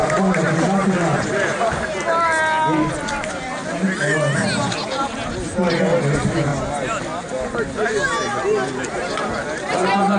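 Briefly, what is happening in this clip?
A crowd of spectators talking over one another.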